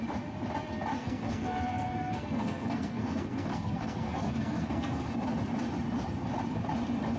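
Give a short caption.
Passenger coaches of an Indian Railways train running past at speed: a steady, loud rumble of steel wheels on the rails, with a constant patter of clicks from the wheels and running gear.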